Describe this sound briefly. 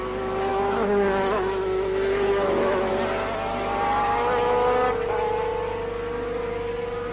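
Engines of several Formula 3000 race cars at high revs, a buzzing mix of engine notes that rise and fall slowly in pitch.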